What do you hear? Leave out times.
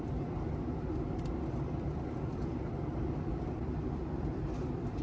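Steady cabin noise of a Boeing 757-200 airliner in cruise, engine and airflow noise heaviest in the low end, with a few faint crinkles from a foil snack wrapper being handled.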